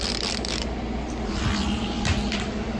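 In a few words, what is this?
handling noise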